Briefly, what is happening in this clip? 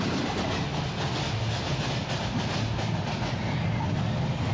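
Train of a small dragon-themed family roller coaster running along its steel track: a steady rumble of wheels on the rails with repeated light clicks.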